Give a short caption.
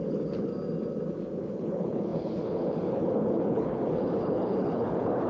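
Space Shuttle Atlantis climbing after liftoff, its solid rocket boosters and main engines firing.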